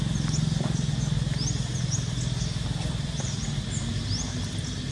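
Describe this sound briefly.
Outdoor ambience.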